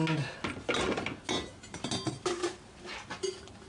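Copper boiler parts handled on a metal-strewn workbench: several light metallic clinks and knocks, a few with a short ring.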